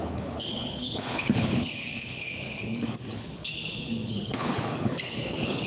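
Badminton doubles rally: rackets striking the shuttlecock several times, with short high squeaks of shoes on the court floor between the hits.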